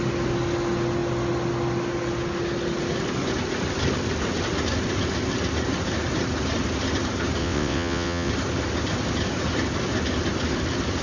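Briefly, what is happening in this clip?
Bizon Z056 combine harvester running steadily under load while cutting grain: its SW400 six-cylinder diesel engine together with the reel and threshing machinery. It is heard close up from the operator's platform.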